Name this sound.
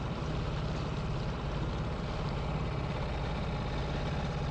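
outboard motor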